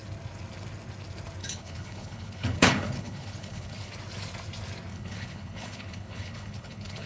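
Cooking sounds: tomato purée being spooned into a pan of simmering sauce, with one sharp knock of kitchenware about two and a half seconds in. After that comes the soft scraping of a slotted spatula stirring through the sauce, over a steady low hum.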